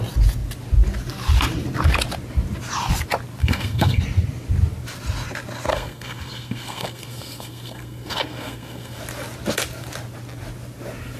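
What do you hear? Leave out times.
Pages of a large hardcover book being turned and smoothed by hand.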